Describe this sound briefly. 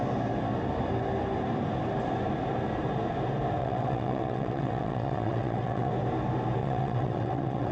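Large Dover hydraulic freight elevator car travelling down the hoistway, a steady low hum and rumble throughout.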